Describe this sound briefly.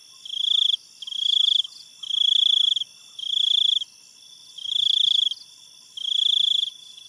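Crickets chirping at night.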